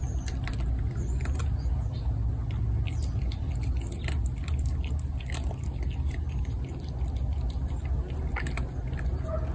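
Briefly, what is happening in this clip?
A cat chewing food from a plate, a run of irregular short wet clicks over a steady low hum.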